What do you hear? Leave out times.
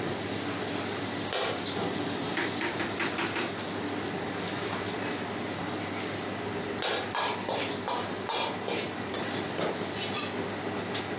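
A metal ladle clanking and scraping against a wok in three bursts as crispy pork is stir-fried, over a steady sizzle and kitchen noise.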